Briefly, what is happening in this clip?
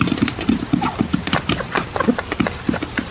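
Chickens and ducks pecking at greens on snowy ground.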